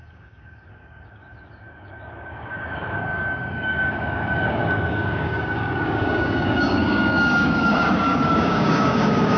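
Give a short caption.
A jet airliner passing low overhead.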